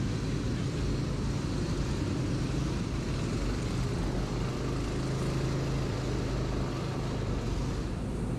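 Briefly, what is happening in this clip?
Go-kart's small engine running at low speed as the kart rolls out.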